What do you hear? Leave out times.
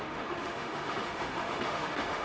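Dapol O gauge model freight train running on Peco set track.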